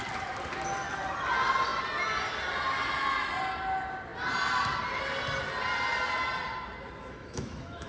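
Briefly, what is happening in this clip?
Indoor volleyball rally: sharp strikes of the ball echoing in a gymnasium, with players' and spectators' voices calling and shouting throughout.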